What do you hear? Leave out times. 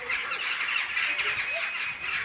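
A large flock of small crows calling together, a dense, continuous chatter of many overlapping harsh calls.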